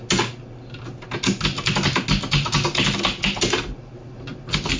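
Typing on a computer keyboard: two single keystrokes at the start, a quick run of keystrokes from about one and a half seconds in that lasts a couple of seconds, then a few more keys near the end.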